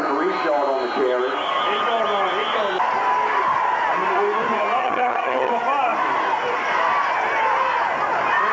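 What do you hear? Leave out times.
Spectators' voices: several people talking and calling out over one another, the words indistinct.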